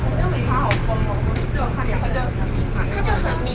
from Zhongxiao Xinsheng Station to Minquan West Road station, Binaural recordings, Sony PCM D50 + Soundman OKM II